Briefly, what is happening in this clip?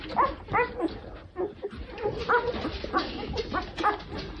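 Ten-day-old golden retriever puppies squeaking and whimpering while nursing.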